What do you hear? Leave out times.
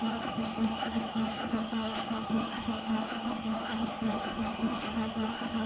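High-pressure PCP air compressor running steadily, a fast, even pulsing hum, as it pumps the airgun's 180cc air cylinder up past 150 bar.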